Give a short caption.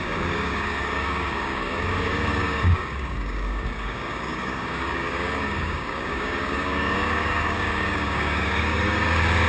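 Paramotor engine and propeller running close by, its pitch rising and falling again and again as the throttle is worked, over a steady rush of air.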